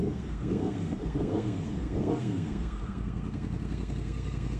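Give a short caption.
2017 Yamaha MT-10's crossplane inline-four running through an Akrapovic exhaust.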